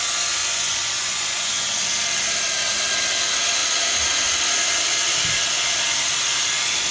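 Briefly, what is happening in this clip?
Robot vacuum running as it drives across a wooden floor: a steady motor whir and hiss with several high whining tones, and irregular low knocks and rumbles underneath.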